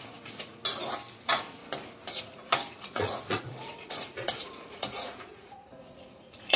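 Metal spoon stirring makhana (fox nuts) roasting in ghee in a metal kadhai, with repeated dry scraping strokes and a light sizzle. Stirring pauses for about a second near the end, then resumes. The dry rattle of the seeds is the cook's sign that the makhana are well roasted.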